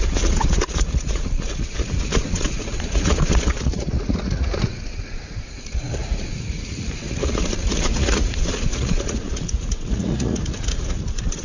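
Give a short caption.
Giant mountain bike riding over rooty dirt singletrack: tyres rumbling and the bike rattling and knocking irregularly over roots and bumps, with a heavy low rumble throughout.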